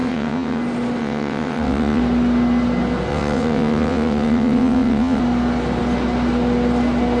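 Bobcat skid-steer loader's diesel engine running steadily under load, with a deeper low rumble coming in suddenly about two seconds in.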